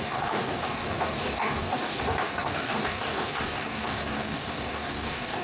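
CFMOTO CForce 800 XC's V-twin engine idling steadily with a hiss, with a run of light clicks and ticks between about half a second and three and a half seconds in.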